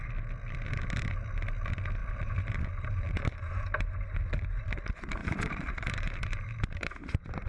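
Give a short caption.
Mountain bike riding over a dirt trail: a steady rush of wind on the action camera's microphone and a rumble from the tyres.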